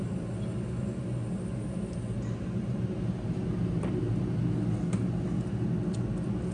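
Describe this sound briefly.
Steady low rumble of a running machine, such as a kitchen extractor fan, with a few faint clicks of a metal spatula against a plate.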